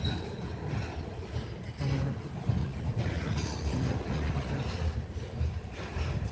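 Freight train of covered hopper cars rolling along the track: a steady low rumble, with faint brief wheel squeals near the start and about three seconds in.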